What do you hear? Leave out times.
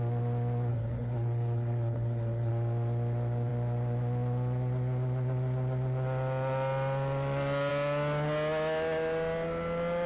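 Race car engine heard loud from inside the cockpit.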